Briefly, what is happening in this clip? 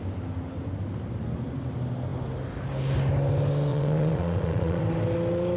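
Sports cars driving past one after another, among them a Lamborghini Gallardo and a classic air-cooled Porsche 911, their engines revving and accelerating with pitch rising and falling.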